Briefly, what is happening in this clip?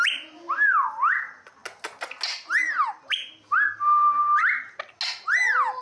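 Indian ringneck parakeet whistling.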